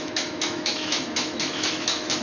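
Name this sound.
tapping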